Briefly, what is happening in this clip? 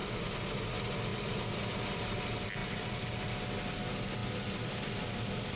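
John Deere combine harvesting soybeans, heard from inside the cab.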